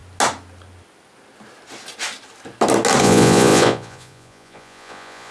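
White corrugated plastic duct hose on a portable air conditioner's outlet being pulled out and stretched by hand: two short clicks, then a crinkly, crackling rustle of the ribbed plastic lasting about a second as it extends.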